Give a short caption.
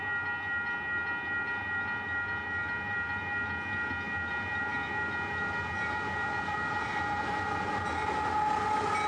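Diesel freight train led by CP 9824, a GE AC4400CW, passing a level crossing.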